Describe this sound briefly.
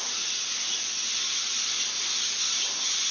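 Airbrush spraying candy paint: a steady hiss of air and paint from the nozzle.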